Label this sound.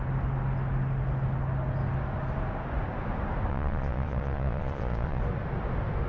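background noise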